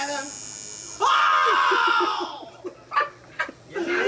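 A man crying out in pain while being tattooed: one long, high cry about a second in that slowly falls in pitch, followed by a few short clicks.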